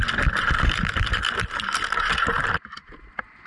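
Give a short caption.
Underwater audio from a GoPro in a waterproof case on a halibut spreader-bar jig.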